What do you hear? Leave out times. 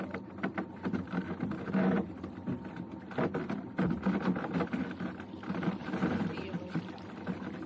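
Small open fishing boat at sea: water slapping against the hull, broken by irregular knocks and clatter from gear being handled on board.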